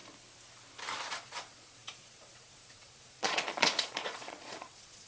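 Two short spells of soft rustling and crackling, the second longer and louder, as pulled pork is dropped and spread over a layer of tortilla chips.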